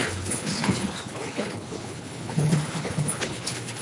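Low room noise of people getting up and moving about: scattered footsteps and small knocks, with faint voices in the background and a brief louder noise right at the start.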